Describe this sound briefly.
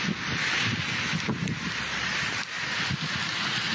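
Wind buffeting and handling noise on a handheld phone's microphone, an uneven low rumble under a steady hiss, with a couple of brief knocks.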